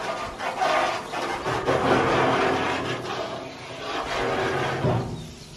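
Garden hose spray nozzle jetting water into a galvanized steel stock tank, a dense hiss of spray on metal that fades about four and a half seconds in.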